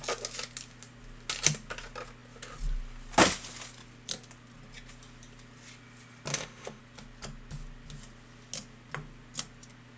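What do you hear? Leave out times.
Hands tearing open a Panini Playbook football card box and its wrapping: cardboard ripping, plastic crinkling, and scattered sharp clicks and knocks of handling.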